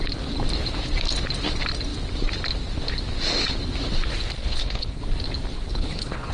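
Footsteps crunching and crackling through dry fallen leaves, irregular sharp crunches with one louder one about three and a half seconds in, over a low wind rumble on the microphone.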